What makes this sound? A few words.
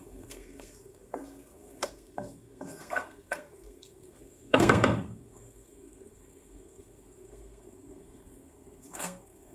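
cooking pot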